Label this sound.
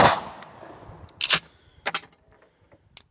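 shotgun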